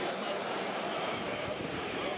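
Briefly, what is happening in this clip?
Many voices of a congregation sounding together.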